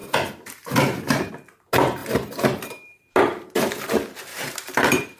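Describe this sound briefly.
Caked mud and grass clippings being scraped out of the inside of a metal rotary lawn mower deck: a string of rough scrapes and knocks with short pauses between them.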